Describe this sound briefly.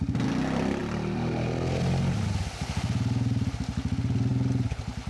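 Honda Rincon 680 ATV's single-cylinder engine revving hard in repeated bursts, its revs rising and falling several times, while the tyres spin and churn through deep mud and water with splashing.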